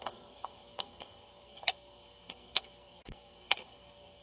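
Light, irregularly spaced clicks and taps, about eight in four seconds, with one dull thump about three seconds in: small handling noises around the circuit board and magnifier.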